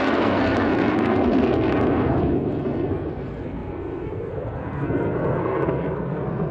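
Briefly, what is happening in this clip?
MiG-17 fighter's afterburning turbojet running in afterburner as the jet flies past and away, a loud rushing jet noise with a sweeping, shifting tone.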